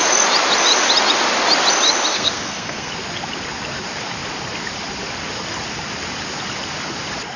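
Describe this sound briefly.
River water flowing steadily.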